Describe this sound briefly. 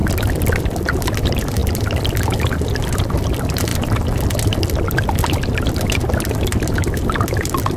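Bubbling cauldron: liquid boiling and gurgling steadily, with a constant scatter of small irregular pops.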